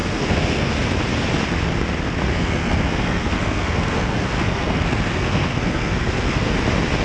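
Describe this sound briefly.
Rally car at speed on a gravel road, heard from a camera outside the car: heavy wind buffeting on the microphone over steady tyre and gravel noise, with the engine note showing faintly now and then.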